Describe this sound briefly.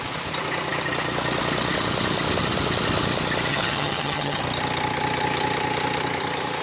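1998 Cummins ISM inline-six diesel engine running steadily at idle on a test stand during a test run.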